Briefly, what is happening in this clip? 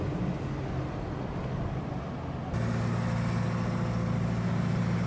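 Loud rush and splash of water as a cargo ship's hull hits the canal in a sideways launch.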